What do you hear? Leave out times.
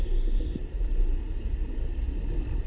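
Scuba regulator breathing heard underwater.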